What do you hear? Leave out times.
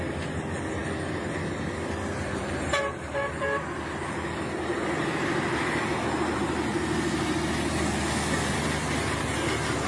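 Road traffic with a heavy cargo truck's diesel engine running as it drives past, and a vehicle horn sounding.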